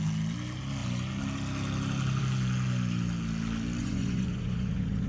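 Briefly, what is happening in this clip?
Lamborghini Aventador SVJ's naturally aspirated V12 running at low revs as the car creeps along.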